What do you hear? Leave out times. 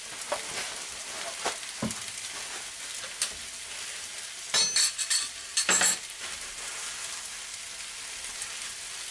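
Vegetables, seafood and glass noodles with chilli flakes frying in oil in a wok, a steady sizzle, with a spatula now and then scraping and knocking against the pan.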